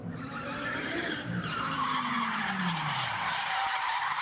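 Audi R8 sports car pulling away hard, its tyres squealing louder from about half a second in over the engine's revving, whose pitch falls away near the end.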